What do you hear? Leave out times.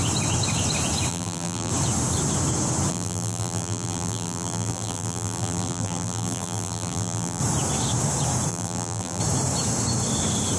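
Outdoor ambience: wind rumbling on the microphone under a constant high-pitched hiss.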